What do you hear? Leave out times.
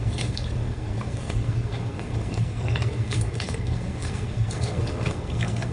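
Close-up eating sounds: a person chewing and biting meat off a bone, with scattered short wet mouth clicks and smacks over a steady low hum.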